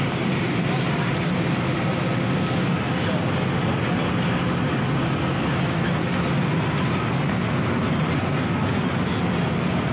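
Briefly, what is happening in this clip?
Steady city ambience.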